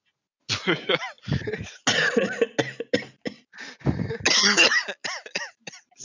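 A person coughing repeatedly, a run of harsh coughs and throat noises starting about half a second in, heard over a voice-chat connection.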